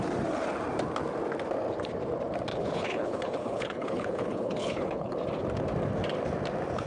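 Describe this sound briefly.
Skateboard wheels rolling over pavement, a steady rumble broken by many sharp clicks and clacks from the board.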